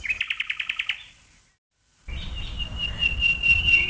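Small birds chirping: a quick run of about ten high chirps in the first second. The sound then cuts out completely for a moment, and a long, steady high note comes back with further chirps over it.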